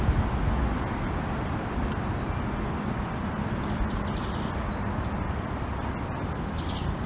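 Light rain falling: a steady, even hiss over a low rumble, with a few faint short high chirps in the middle.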